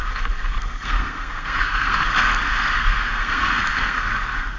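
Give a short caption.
Sport toboggan's runners hissing over packed snow on a downhill run, with wind rumbling on the microphone.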